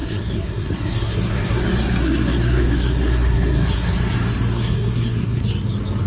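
Steady low mechanical rumble of a motor running, with faint short high chirps now and then.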